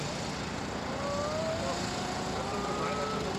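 Steady hum of road traffic, with a vehicle's engine pitch rising slowly through the middle.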